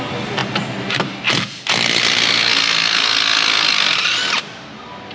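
Cordless impact wrench hammering for about two and a half seconds as it loosens a front brake caliper bracket bolt. A couple of sharp clicks come just before it starts.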